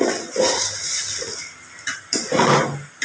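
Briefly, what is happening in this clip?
A spatula scraping and turning fine vermicelli in a metal pot as it is dry-roasted: irregular bursts of scraping and rustling with short pauses between strokes, and now and then a sharp click of the spatula against the pot.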